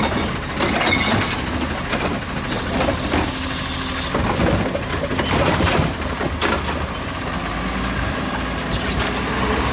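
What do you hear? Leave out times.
LNG-powered Autocar ACX automated side-loader garbage truck at work: the engine running while the hydraulic arm grabs, lifts and dumps carts with repeated knocks and bangs, and the air brakes hiss as the truck stops and moves between carts.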